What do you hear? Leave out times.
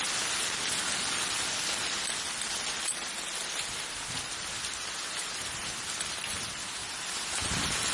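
Heavy rain pouring onto a flooded street: a dense hiss of drops with scattered sharp ticks.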